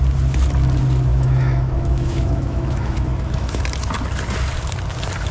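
Dry twigs and brush crackling and snapping as a thorny thicket is pushed through and grabbed by hand, over a steady low rumble.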